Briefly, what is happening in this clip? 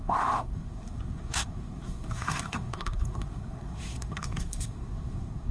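A plastic plant pot handled with a gloved hand: scattered clicks and several short scraping and rustling bursts.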